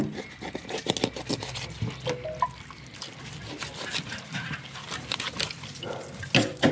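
Knife cutting raw longfin tuna flesh away from the backbone: a run of wet squelches and small clicks, with a louder flurry near the end.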